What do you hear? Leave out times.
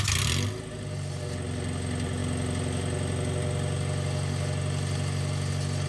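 Honda B20 four-cylinder engine on a straight-piped exhaust with no muffler.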